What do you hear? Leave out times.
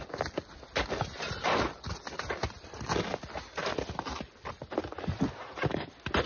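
Cattle in a pen.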